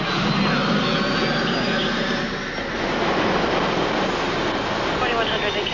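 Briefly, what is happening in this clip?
Helicopter turbine engine and main rotor running.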